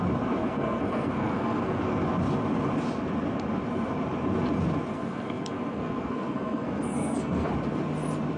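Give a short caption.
Sapporo electric streetcar running along street track, heard from inside the driver's cab.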